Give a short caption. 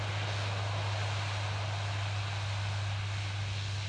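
Alenia C-27J Spartan's twin turboprops with six-bladed propellers running with a steady low propeller drone.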